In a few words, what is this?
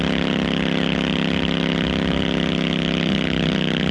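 garden tractor engine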